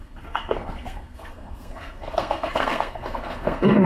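Small cardboard product box being opened by hand and its cardboard insert slid out: rustling and scraping with light clicks and taps, busiest two to three seconds in. A short low voice sound, falling in pitch, is the loudest thing near the end.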